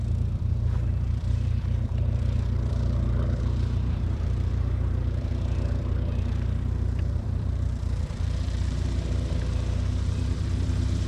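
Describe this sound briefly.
Single-engine Mooney M20J-type light aircraft taxiing at low power, its four-cylinder Lycoming IO-360 engine and propeller running at a steady idle.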